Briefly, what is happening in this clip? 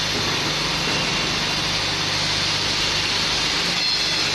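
A motor-driven spindle machine running steadily: a constant hum under a broad hiss.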